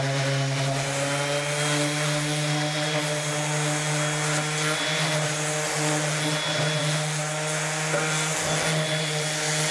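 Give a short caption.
Electric random orbital sander with 80-grit paper running continuously on a plywood panel, sanding down torn-up face veneer. A steady motor hum whose pitch wavers slightly as the sander is moved across the board.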